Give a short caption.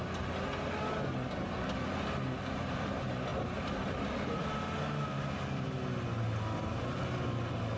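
Suzuki Vitara 4x4's engine running under load as it crawls up a steep dirt slope, its pitch wavering, with scattered clicks.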